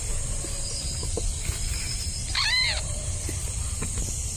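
An animal's single short call, rising then falling in pitch, about two and a half seconds in, over a steady high hum of night insects.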